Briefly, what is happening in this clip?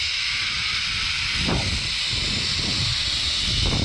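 Zip line trolley pulleys running along the steel cable with a steady high hissing whir, over irregular low rushes of wind buffeting the microphone as the rider travels at speed.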